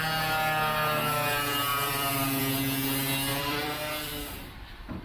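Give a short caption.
A power tool running on the sheet-metal side wall.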